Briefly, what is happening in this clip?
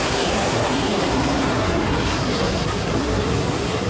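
Ocean surf breaking and washing up a sandy beach, a steady rushing, with wind rumbling on the microphone.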